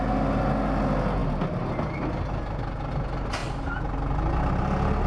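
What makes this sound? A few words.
dump truck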